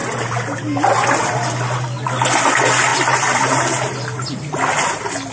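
A hooked fish thrashing and splashing at the surface of a pond while it is being played on rod and line, in about three bursts of splashing a second or so apart.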